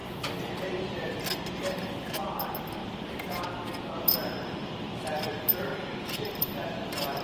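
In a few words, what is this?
tools on metal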